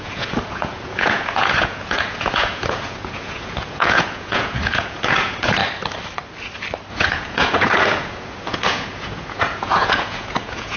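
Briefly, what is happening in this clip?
A deck of Lenormand cards shuffled between the hands: irregular bursts of quick card flicks and snaps, with short pauses between the bursts.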